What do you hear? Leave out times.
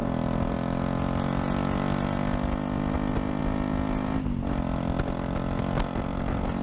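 Yamaha YZF-R125's 125 cc single-cylinder four-stroke engine pulling hard as the bike accelerates up through the gears. The engine note climbs.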